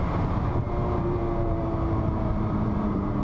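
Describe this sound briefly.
Lotus Exige V6 Cup's supercharged 3.5-litre V6 pulling hard under full throttle up a steep climb, heard from inside the cabin over heavy road and wind noise. The engine note holds fairly steady.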